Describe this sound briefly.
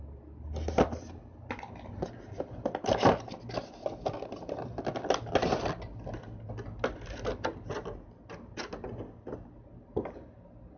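Cardboard window box and its clear plastic insert being handled and opened.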